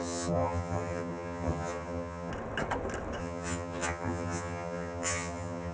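Screws being taken out of a metal LCD-panel mounting bracket by hand: a few small, sharp metallic clicks and ticks, the two sharpest near the end, over a steady background hum.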